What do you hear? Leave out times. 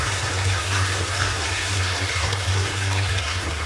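Water running steadily from a sink tap into the basin.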